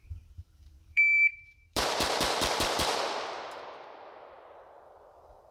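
A shot timer beeps once, then a Gen 3 Glock 17 9mm pistol fires six fast shots in about a second for a timed bill drill. The echo of the shots fades out over the next few seconds.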